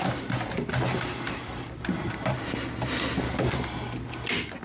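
Sharp, irregular clicks and knocks from a metal breaker-panel door being handled and circuit breakers being switched off to cut power to the electric water heater, over a steady low hum.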